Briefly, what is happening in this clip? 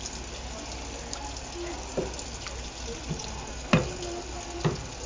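Tap water running steadily into a steel sink, with several sharp knocks of a knife against the plastic cutting board as a sea squirt is cut open.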